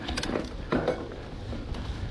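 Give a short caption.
Giant Trance 29 mountain bike rolling over dry fallen leaves and rocks, with frequent knocks and rattles from the bike on the rough ground. Wind rushes over the microphone in two long swells.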